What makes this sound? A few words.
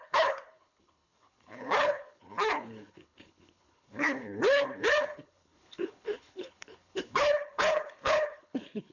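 dog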